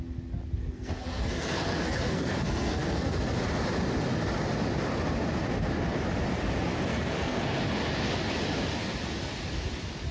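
Steady rushing of wind on the microphone mixed with sea surf on the beach, coming in suddenly about half a second in and easing off near the end.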